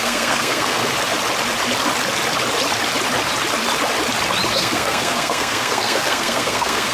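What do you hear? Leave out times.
Shallow mountain stream babbling over stones.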